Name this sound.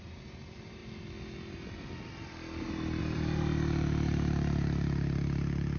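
ATV engine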